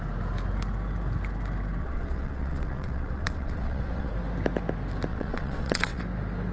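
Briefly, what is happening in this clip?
Tractor engine running steadily under load, pulling a soil-laden Fliegl ASW 248 dump trailer over soft ground.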